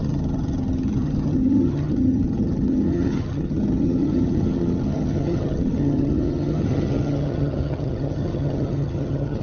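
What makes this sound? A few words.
dirt bike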